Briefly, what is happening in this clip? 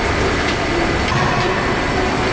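Double-head circumferential seam welding machine for LPG cylinders running: a steady mechanical hiss and hum with a thin high whine, and a few short knocks and clicks.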